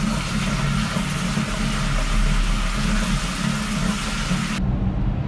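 Water running from a newly installed wall-mounted mixer tap during a leak test, shut off abruptly near the end, over a steady low rumble.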